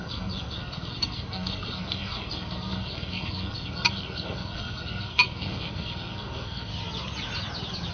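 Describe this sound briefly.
Cooking sounds around an aluminium soup pot: scattered sharp clinks of utensils against metal.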